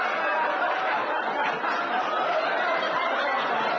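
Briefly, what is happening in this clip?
Audience laughing, loud and unbroken.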